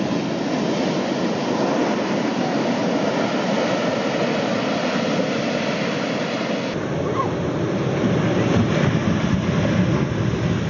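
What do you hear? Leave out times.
Ocean surf: large waves breaking and washing in, a steady rushing noise of water.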